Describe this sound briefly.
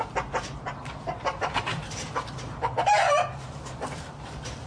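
Game fowl clucking in short, repeated clucks.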